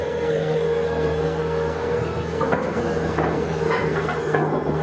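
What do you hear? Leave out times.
Bobcat skid steer loader's diesel engine running steadily, with a steady higher whine on top and a few brief knocks as it works.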